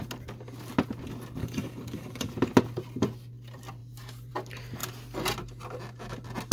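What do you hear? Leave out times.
Phillips screwdriver backing out the small screws that hold an inkjet printhead in its plastic carriage: irregular light clicks and scratches of the bit and screws, over a steady low hum.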